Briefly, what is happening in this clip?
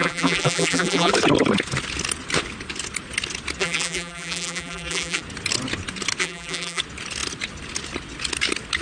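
Light, irregular metallic clicks and rattles of a trolley jack's hydraulic pump being worked by hand, its plunger pushed in and out to draw freshly added oil into the reservoir.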